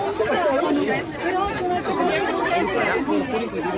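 Indistinct chatter of a group of teenagers talking over one another, with no single voice standing out.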